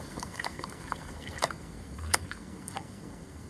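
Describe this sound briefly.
Concentrates being panned in a plastic gold pan: quiet swishing and sloshing of water with scattered sharp clicks of gravel and sand against the plastic.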